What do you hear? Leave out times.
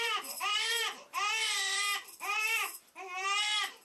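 Newborn baby crying.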